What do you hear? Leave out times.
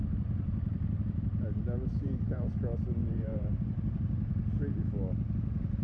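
Motorcycle and trike engines idling in a stopped group ride, a loud, steady low drone. Indistinct voices come and go over it.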